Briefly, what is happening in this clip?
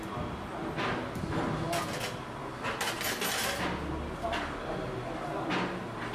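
Metal surgical instruments clicking and clinking in short, scattered strikes during suturing, over an indistinct murmur of voices and a low steady hum.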